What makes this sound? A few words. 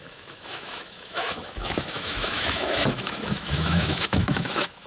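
kitten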